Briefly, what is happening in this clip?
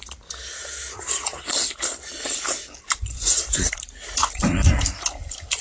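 A person chewing raw beef with weaver ants close to the microphone: a run of wet mouth sounds and sharp crunchy clicks.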